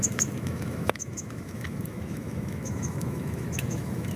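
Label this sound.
wood fire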